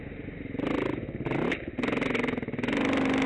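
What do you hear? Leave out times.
Enduro dirt-bike engine close to the microphone, revving up and down over and over as it rides the trail, with knocks and rattles from the bike over bumps.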